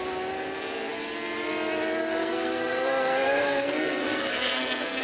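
Several racing superbikes running at high revs, their engine notes overlapping and sliding up and down in pitch as they pass. Loudest a little past the middle.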